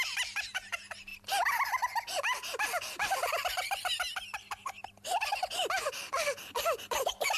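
A woman laughing hard in long runs of rapid, high-pitched giggles, pausing briefly for breath a few times.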